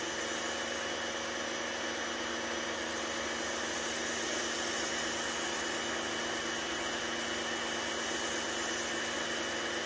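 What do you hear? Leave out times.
Electric pressure washer running steadily, its motor and pump humming under the hiss of shampoo snow foam being sprayed from a foam lance onto a car.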